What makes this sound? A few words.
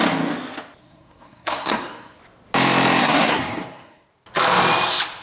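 impact driver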